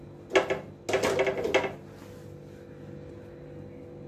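Hands spreading wet grated potato over a terry towel: two short rustling scrapes in the first two seconds, then only a steady faint hum.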